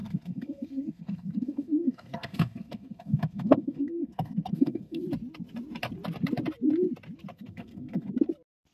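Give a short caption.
Racing pigeon cooing over and over, low rolling coos rising and falling in pitch, with a few sharp clicks mixed in.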